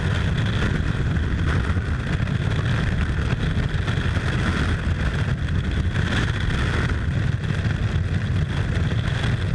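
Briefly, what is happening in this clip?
Loud, steady rush of freefall wind over a skydiver's body-worn camera microphone.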